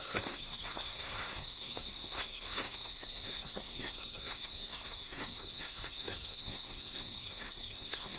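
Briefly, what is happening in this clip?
Insects chirping in a steady high chorus, with scattered small clicks and smacks of chewing and of a hand working rice on a plate.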